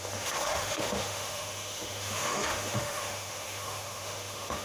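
Beef pieces in garlic paste sizzling as they fry in a pressure cooker pan, with a steel ladle scraping and clacking against the pot now and then as the meat is stirred.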